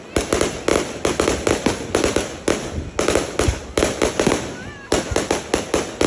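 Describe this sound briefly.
Fireworks display.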